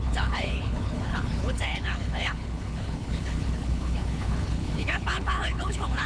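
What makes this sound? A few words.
ferry engine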